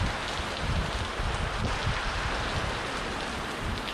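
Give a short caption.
Steady rain falling.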